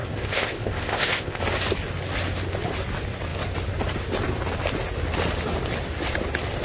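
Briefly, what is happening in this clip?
Footsteps walking along a grassy dirt trail, with irregular light crunches and scuffs throughout.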